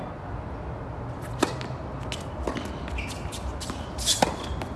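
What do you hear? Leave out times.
Tennis rally on a hard court: rackets striking the ball.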